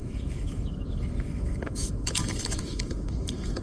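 Small scattered clicks and taps of fishing tackle being handled aboard a kayak, over a steady low rumble, with one sharper click about halfway through.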